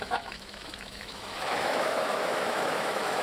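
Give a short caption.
Dried chillies and green and red Sichuan peppercorns frying in a wok of very hot oil, a loud sizzle.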